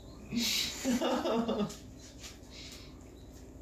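A short breathy huff, then a brief pitched vocal sound lasting under a second, then a quieter stretch with a few faint light clicks.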